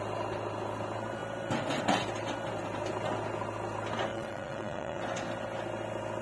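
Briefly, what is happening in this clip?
Diesel engines of a farm tractor and a JCB 3DX backhoe loader running at idle, a steady low hum.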